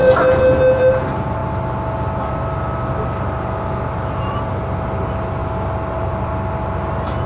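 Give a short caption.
Inside an MTR M-Train carriage.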